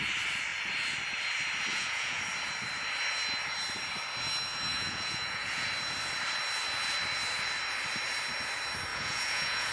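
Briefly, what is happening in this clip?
Small twin-engine business jet's turbofans running as it rolls on the runway.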